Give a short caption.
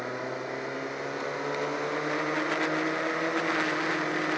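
Onboard sound of a Yamaha FZ600's inline-four engine being ridden.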